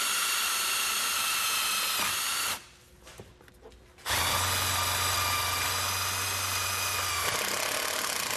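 A Milwaukee cordless drill spins an 8 mm socket to drive a self-tapping screw into the sheet-metal body panel. It runs in two long bursts of steady motor whine with a short pause between them about two and a half seconds in. The whine dips slightly as the screw seats before each stop.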